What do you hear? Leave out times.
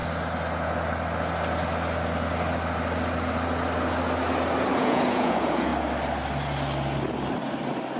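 Diesel road train with three side-tipper trailers approaching and passing.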